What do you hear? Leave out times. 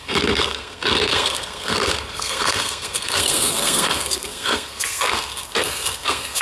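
Hard, powdery frost chunks being bitten and chewed.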